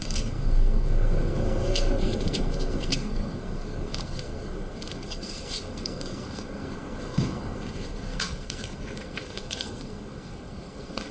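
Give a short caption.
Hard plastic Plarail toy train track pieces clicking and knocking together as they are handled and unpacked, with the rustle of a plastic bag.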